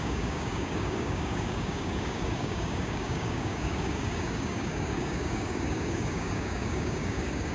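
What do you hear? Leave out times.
Rhine Falls, a large river waterfall: a loud, steady rush of falling water that does not change.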